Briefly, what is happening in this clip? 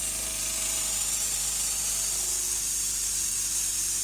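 Ford 100E four-cylinder side-valve engine idling steadily, running on its own after being freed from seizure.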